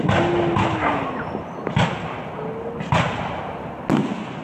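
Aerial fireworks shells bursting overhead: six sharp bangs about half a second to a second apart, each trailing off briefly.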